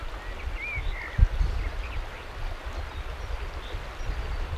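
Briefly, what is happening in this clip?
River water flowing steadily past a flat rock ledge, a continuous rushing wash, with an uneven low rumble of wind on the microphone. A few faint short chirps sound now and then.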